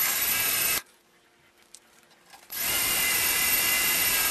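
Compact cordless drill with a small 1/8-inch bit drilling a pilot hole through steel tubing. It runs in two steady, whining bursts: about a second near the start, then again from about two and a half seconds in.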